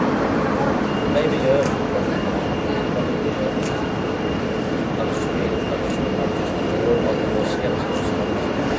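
Urban street ambience: a steady hum of traffic with faint, indistinct talking, and a faint, high, steady whine from about a second in.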